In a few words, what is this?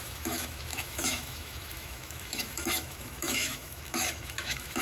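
stirring pan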